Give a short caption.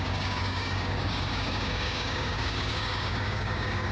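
Intercity passenger train's coaches rolling past steadily, wheels clicking over the rail joints above a continuous low rumble.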